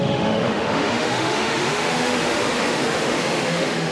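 A pack of 450 cc single-cylinder flat-track race motorcycles accelerating hard together, many engines revving at once, with the pitch climbing from about a second in.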